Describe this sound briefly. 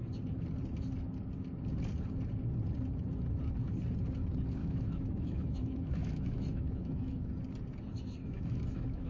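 Steady road and engine noise inside a moving car's cabin.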